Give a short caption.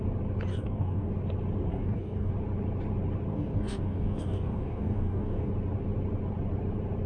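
Cabin sound of a Mercedes-Benz Citaro single-deck bus on the move: a steady low diesel engine drone with road rumble.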